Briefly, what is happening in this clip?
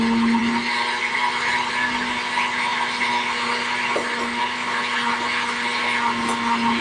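Countertop blender motor running on a frozen berry smoothie.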